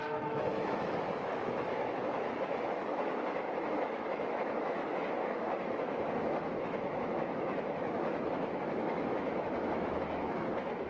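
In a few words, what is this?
train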